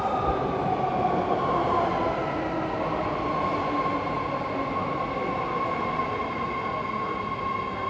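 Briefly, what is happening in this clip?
A ten-car BART Fleet of the Future train pulling into the station.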